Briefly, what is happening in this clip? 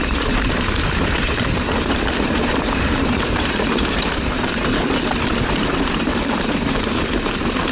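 Mountain bike riding down rocky singletrack: tyres crunching over stones with a steady run of knocks and rattles from the bike, over a low rumble.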